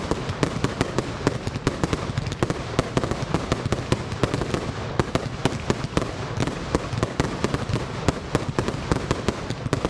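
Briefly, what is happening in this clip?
Aerial fireworks in a continuous finale barrage: rapid bangs overlapping with crackling.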